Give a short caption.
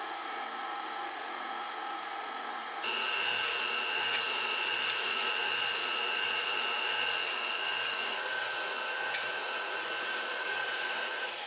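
Electric stand mixer running, its wire whisk beating a thick oat, peanut butter and honey granola mixture in a stainless steel bowl.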